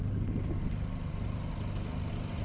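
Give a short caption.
Motor vehicle engine running steadily at low speed, heard from on board while riding.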